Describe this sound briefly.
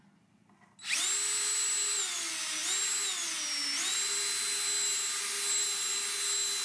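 Cordless drill motor whining at speed as the bit enlarges a hole in the car's sheet-metal deck lid to fit a rivnut.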